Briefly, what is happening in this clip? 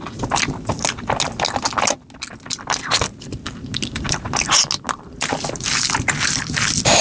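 Close-miked eating sounds: chewing and smacking on mouthfuls of biryani rice eaten by hand, with many quick irregular clicks.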